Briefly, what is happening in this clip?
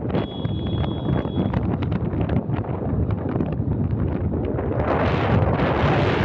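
Wind buffeting the microphone on a moving motorcycle, over the bike's engine and road noise.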